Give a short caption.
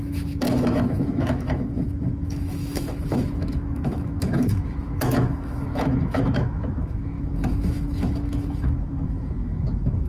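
Scattered knocks, clicks and rubbing from a hand tool working a water-line fitting on an ice machine, tightening the joint.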